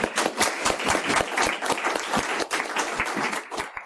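A roomful of people applauding, the clapping thinning out near the end.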